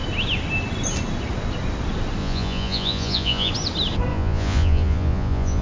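Small birds chirping over low outdoor ambience, a scatter of short high chirps that stops about two-thirds of the way through, leaving a duller low rumble.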